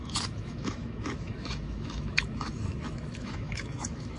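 A person chewing crunchy raw cucumber and sweet pepper salad close to the microphone: irregular crisp crunches, the loudest about two and a half seconds in.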